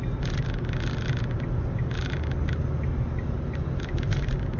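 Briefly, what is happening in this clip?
Road and engine noise inside a moving car: a steady low rumble, with short hissy swishes coming and going.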